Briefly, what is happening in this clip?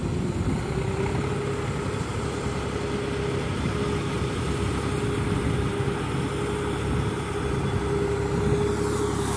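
Tractor diesel engine running steadily while pulling a straw roll baler, with a steady whine over the engine note.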